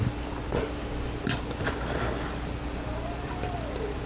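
A few faint clicks as a power plug is pushed into a Raspberry Pi and its cable handled, the clearest about a second in and at one and a half seconds, over a low steady hum. A faint tone rises and falls just before the end.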